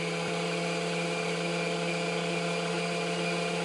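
Planetary stand mixer's electric motor running steadily at slow speed, beating cake batter, with a constant hum.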